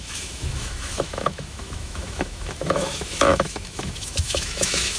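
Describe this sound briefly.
Irregular clicks, knocks and rustling from a torque wrench and hands working at the steering shaft nut and steering wheel hub, over a low steady rumble.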